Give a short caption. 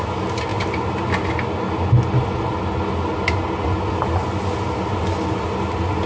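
Steady mechanical hum, like a kitchen fan, under a wooden spatula stirring a thin spice broth in a frying pan, with a few light knocks of the spatula against the pan.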